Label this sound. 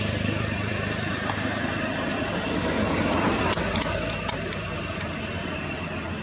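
vehicle engine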